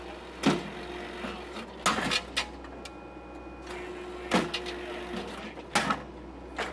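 Case TV450 skid steer's diesel engine running steadily, heard from inside the cab, under loud hammer blows of the Blue Diamond post driver striking a wooden post. There are about five main blows, roughly one every second and a half, some followed by quick smaller knocks.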